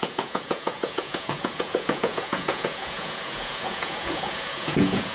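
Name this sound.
spice shaker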